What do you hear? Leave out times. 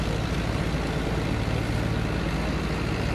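Farm tractor's diesel engine running steadily under load as it pulls a three-furrow mounted plough through the soil.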